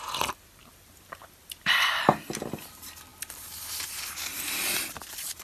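Paper sticker sheets and planner pages being handled close to the microphone: crinkling and rustling in a few short bursts, the loudest about one and a half seconds in.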